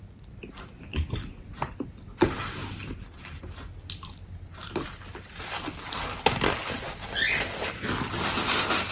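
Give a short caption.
Close-up chewing and crunching of someone eating baked chicken and rice by hand.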